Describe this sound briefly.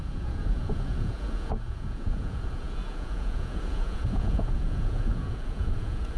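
Wind buffeting the microphone over the steady rush of a rocky river's rapids, with faint voices now and then.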